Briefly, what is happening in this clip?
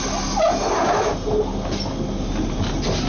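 A Mitsubishi Fuso Aero Midi MK bus's 6M61 straight-six diesel running, heard from inside the bus.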